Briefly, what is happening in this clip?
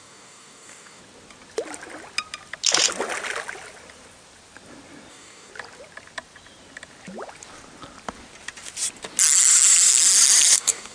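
Fishing reel ratcheting under the pull of a hooked lake sturgeon.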